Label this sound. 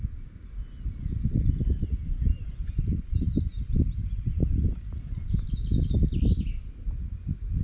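birds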